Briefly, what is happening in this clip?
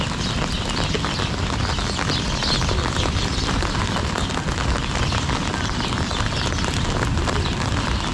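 Steady rain falling on wet pavement and puddles: an even hiss made of many fine drop ticks, with a low rumble underneath.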